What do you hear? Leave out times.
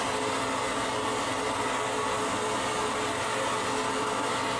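Vapor blasting nozzle spraying a compressed-air and water-abrasive slurry onto an aluminum motorcycle rear hub: a steady, unbroken rushing hiss with a faint hum of steady tones under it.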